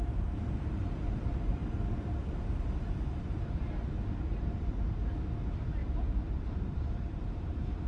Hohenzollernbrücke, Köln Deutz - bridge underpass, trains passing
Köln Deutz, under Hohenzollerbrücke, train bridge, drone of various passing-by trains
(Sony PCM D50, Primo EM172)